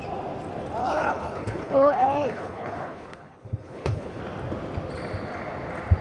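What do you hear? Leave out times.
A celluloid-plastic table tennis ball clicking off the rackets and the table.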